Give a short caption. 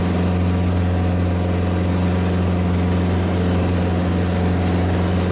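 Single-engine light aircraft's piston engine and propeller at takeoff power through liftoff and the climb-out, heard inside the cabin as a steady low drone.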